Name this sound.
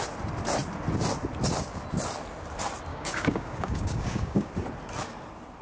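footsteps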